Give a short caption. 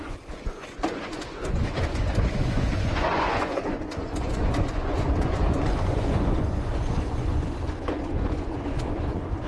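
Cross-country mountain bike ridden over rough dirt and stone alley paths, with heavy wind buffeting the camera microphone. The bike rattles and knocks over bumps.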